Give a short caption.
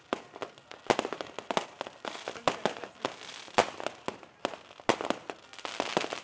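Aerial fireworks going off: an uneven, rapid string of sharp bangs and pops.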